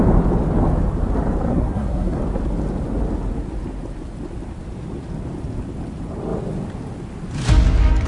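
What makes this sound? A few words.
thunder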